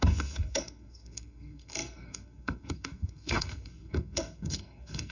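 Hands tearing off heat transfer tape and pressing it onto the corners of sublimation paper laid on a dry erase board: irregular sharp taps and clicks with some paper handling, the sharpest tap about three and a half seconds in.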